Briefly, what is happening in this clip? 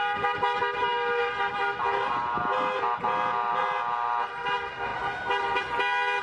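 Car horns honking almost without a break, several at once at different pitches, from a slow line of passing cars, with voices shouting over them.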